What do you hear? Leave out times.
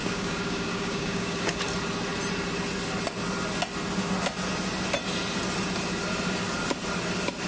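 A heavy butcher's knife strikes and chops cow leg bone on a wooden chopping block, giving irregular sharp knocks. A steady engine hum runs underneath.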